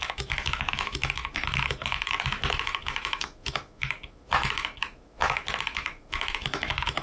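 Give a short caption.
Fast, continuous typing on a KBD67 Lite R2 mechanical keyboard fitted with lubed Cherry MX Black linear switches and PBT Cherry-profile keycaps: a dense clatter of key presses and bottom-outs, with a few brief pauses.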